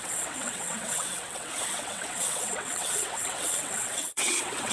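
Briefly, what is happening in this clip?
A shallow river flowing steadily, with green papaya being shredded by hand in regular scraping strokes.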